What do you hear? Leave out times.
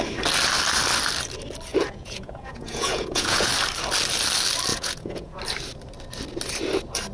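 Ice being crunched between the teeth close to the microphone: bursts of crisp crunching one after another, with wet chewing between bites.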